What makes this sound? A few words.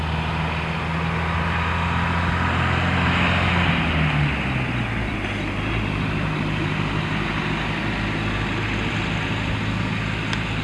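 vehicle engine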